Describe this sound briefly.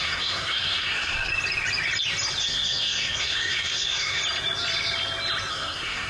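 Several birds chirping and singing together, many short overlapping calls with bursts of rapid trilling notes.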